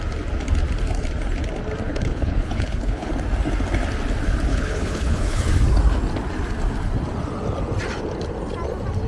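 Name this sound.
wind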